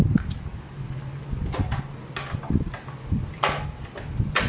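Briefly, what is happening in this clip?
Sharp plastic clicks and clacks as a cassette's clear case is handled and opened and the tape is pushed into a boombox's cassette deck and the deck door shut, about ten clicks spread through, over a steady low rumble.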